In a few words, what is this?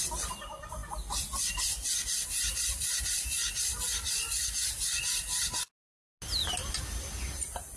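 metal file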